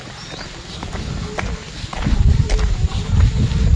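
Footsteps of someone walking on a paved lane, a scatter of short steps, under a low rumble on the microphone that grows louder about halfway through.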